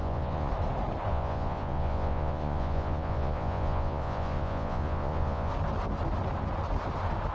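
Steady wind rush buffeting the microphone of a camera on the hood of a moving car, over a constant low rumble of road and tyre noise.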